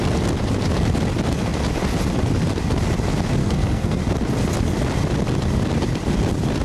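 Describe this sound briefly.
Moving passenger train, heard from an open window or door: a steady rumble of the train running, with wind buffeting the microphone.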